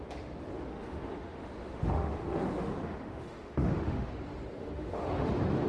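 Bowling balls rolling down the lanes with a steady low rumble, with a thud about two seconds in and a sharper, louder thud just under four seconds in as a ball meets the lane.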